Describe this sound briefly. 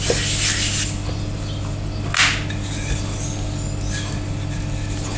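Wooden rolling pin rolling flatbread dough thin on a flour-dusted board: quiet rubbing and rolling over a low steady hum.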